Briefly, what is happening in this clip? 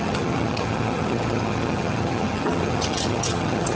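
Small clicks, scrapes and short crackles as wires are desoldered from the potentiometers in a guitar's control cavity with a soldering iron, over a steady low hum.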